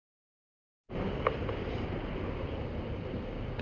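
Silence for about the first second, then steady wind and road noise on a bicycle rider's camera microphone while riding, with two brief clicks.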